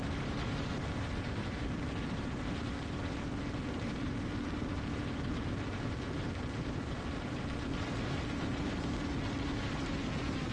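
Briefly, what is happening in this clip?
Multicopter drone's motors and propellers humming steadily: a droning tone over rushing air.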